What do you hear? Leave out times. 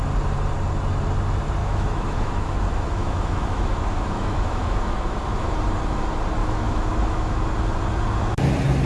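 In-cab sound of a 1995 Nissan Pathfinder WD21 driving on the highway: its 3.0-litre V6 engine running under steady road and wind noise.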